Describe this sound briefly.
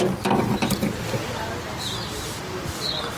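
Sharp metallic clinks and knocks of a socket wrench on the crankshaft pulley bolt, as the engine is turned by hand to find top dead centre. There are a few scattered strikes.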